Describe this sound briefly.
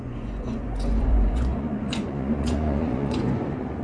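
Fingers mixing rice and egg curry on a steel plate, with soft wet squishing and scattered clicks, together with close-up chewing and mouth sounds.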